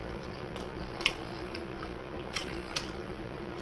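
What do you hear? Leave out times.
A person chewing food with the mouth closed, with small wet mouth clicks and smacks scattered throughout over a faint steady hum.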